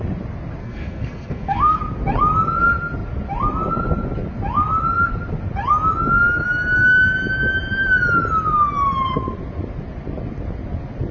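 Police siren giving four short rising whoops, then one long wail that climbs, holds and slides back down, stopping about nine and a half seconds in. It is loud.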